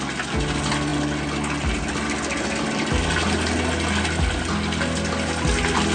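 Water rushing and splashing in a bait barrel as a dip net of cocahoe minnows is emptied into it, over a steady low hum.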